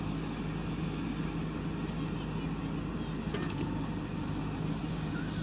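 JCB 3DX backhoe loader's diesel engine running steadily under load while the backhoe boom swings.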